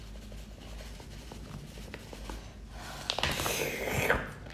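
A plastic seasoning packet being handled: faint rustling and a few small clicks, then about a second of louder crinkling past the middle.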